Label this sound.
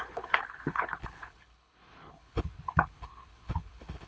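foil packet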